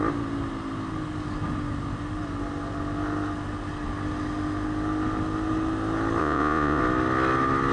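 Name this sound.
motorcycle engine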